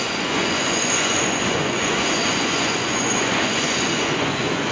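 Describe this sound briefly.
Steady running noise heard from inside an R160 New York City subway car moving through a tunnel: wheels rolling on the rails under the car.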